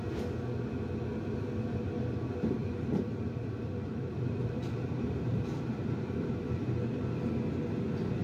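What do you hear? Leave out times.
Intercity passenger train running, heard from inside its rear end: a steady rumble of wheels on track, with a few sharp clacks as the wheels cross rail joints or points.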